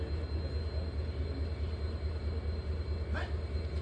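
A train at a railway station: a steady low rumble with an even pulse, and a faint steady high tone above it.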